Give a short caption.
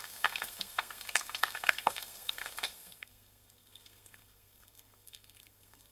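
Flour-dusted wakasagi smelt frying in oil at 180 °C in a frying pan.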